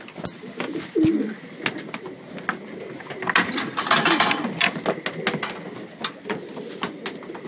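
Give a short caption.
Racing pigeons cooing continually in their loft, with several short, loud bursts of flapping and clatter as birds move about.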